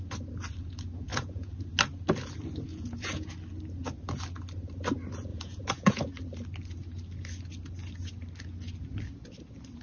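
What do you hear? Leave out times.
Thick, fluffy frosting-texture slime with sprinkles being squished, poked and stretched by hand, giving irregular sticky clicks, pops and crackles.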